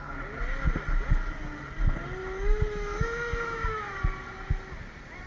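Electric RC speedboat's motor whining as the boat runs across the water. Its pitch climbs about one and a half seconds in, holds, then sags and fades near the end, with a few soft thumps along the way.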